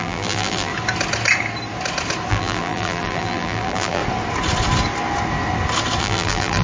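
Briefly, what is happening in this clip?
Railway level-crossing warning bell ringing steadily as a train approaches. Several spells of rapid, high-pitched clicking come and go over it.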